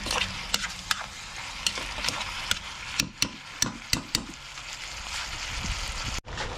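Cooking sounds: a utensil clicking and knocking irregularly against cookware over a steady hiss, with an abrupt break near the end.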